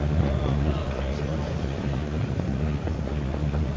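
Steady low rumble of racetrack background noise, with no distinct events.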